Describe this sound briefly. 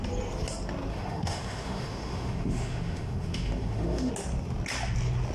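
Slow, irregular footsteps going down a stairwell.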